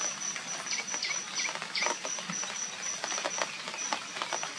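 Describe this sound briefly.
An insect chirping.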